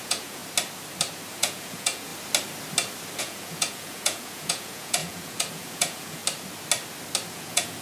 Cuckoo-clock
The ticking and striking of the cuckoo clock.
bird, clock, cuckoo, mechanical, recorder